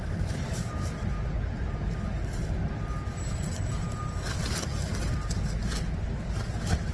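Low, steady rumble of a vehicle engine running, with a reversing alarm beeping faintly about once a second, and a few short rustles of clothes being handled near the middle and end.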